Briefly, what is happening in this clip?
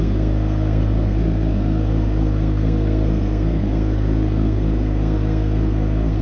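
2018 Suzuki GSX-R1000's inline-four engine idling on a cold start through a Brock's Performance full-system Penta-Carbon exhaust, a steady, loud exhaust note.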